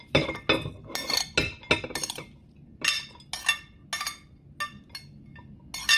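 Metal spoon scraping and clinking against a ceramic bowl as salad is scooped out, a quick run of sharp ringing clinks about three a second with a brief pause about two-thirds of the way through.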